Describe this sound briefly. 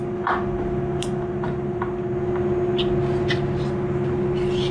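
Short clicks and rattles of a screwdriver and small parts being worked at a motorcycle's brake master cylinder reservoir.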